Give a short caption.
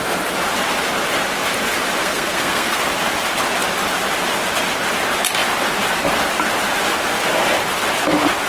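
Heavy rain drumming steadily on a tin roof.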